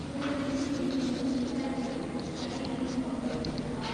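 Chalk writing on a blackboard: a run of short scratchy strokes as figures are written one after another.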